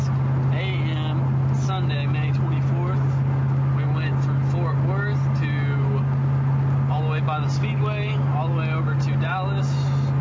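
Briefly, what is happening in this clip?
A car's engine drones steadily, heard from inside the cabin, with indistinct talking over it.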